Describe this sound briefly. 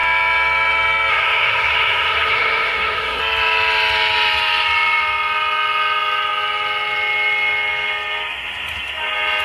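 QSI sound decoder in an HO-scale ALCO C420 model locomotive sounding its multi-note diesel air horn with the Doppler effect.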